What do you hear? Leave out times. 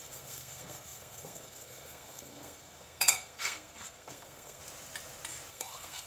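A metal spoon clinks sharply several times against a small bowl and an iron griddle (tawa) while a paratha cooks, with a faint sizzle between the clinks.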